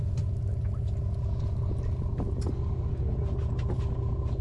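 Boat's engine running steadily: a deep, even drone with a constant hum over it, and a few light scattered clicks.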